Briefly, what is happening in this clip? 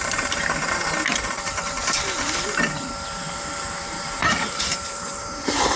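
Steady mechanical whir of a small electric fan.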